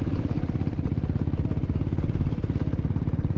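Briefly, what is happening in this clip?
Dirt bike engine running as it is ridden slowly across a field.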